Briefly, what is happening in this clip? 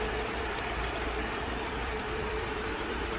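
Large-scale garden-railway model train running on its outdoor track: a steady motor and gear hum with rolling wheel noise.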